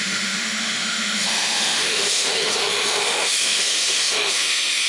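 Loud steady hiss from a detailing cleaning tool worked into a car's center console compartment, its tone changing a couple of times.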